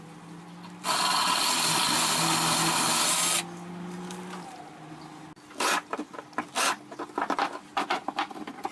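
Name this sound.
cordless drill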